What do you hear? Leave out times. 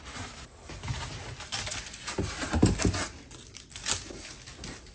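Binders and other items being lifted out of a cardboard box and set down: cardboard and plastic covers rustling and scraping, with a few dull thumps.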